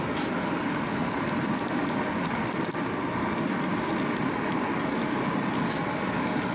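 Broth boiling in a pot on a canister gas stove: a steady, dense bubbling crackle over the burner's hiss, with two brief sharp hisses, one about half a second in and one near the end.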